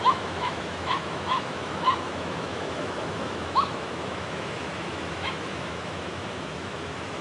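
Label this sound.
animal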